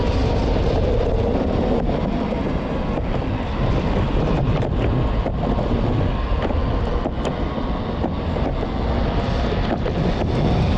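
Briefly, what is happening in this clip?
Wind buffeting the microphone over a steady road rumble from an electric skateboard rolling on pavement, with many short sharp ticks.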